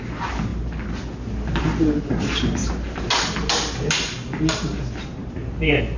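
LED lightsaber blades swinging and clashing in a fencing bout, in a quick run of three or four sharp hits about three seconds in, with scattered lighter sounds around them.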